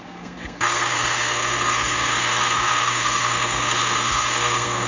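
Compressed air hissing steadily through a clutch hydraulic line fitting while a drill press bores out its orifice, the air clearing fluid out of the line; the hiss starts about a second in, with the drill press motor humming under it.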